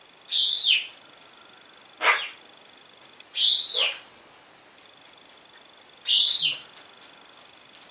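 Feral pigeons giving high-pitched squeaking calls: three calls of about half a second each, roughly three seconds apart, each dropping in pitch at the end, with a shorter squeak sweeping down in between.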